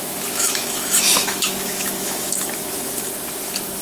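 A person chewing a mouthful of Little Debbie Oatmeal Creme Pie cereal puffs, with small, irregular crunches.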